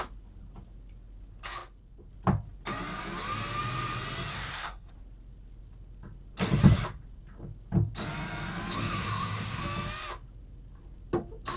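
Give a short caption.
Cordless drill-driver backing out the screws that hold the fiberglass icebox lip to the boat's interior structure.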